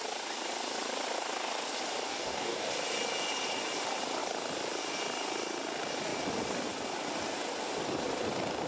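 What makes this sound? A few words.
helicopter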